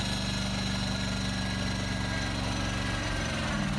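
Small engine of a tracked motorized power carrier running steadily, its note changing about three and a half seconds in.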